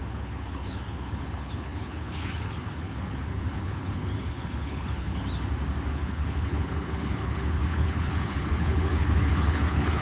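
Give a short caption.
Canadian Pacific diesel freight locomotives approaching.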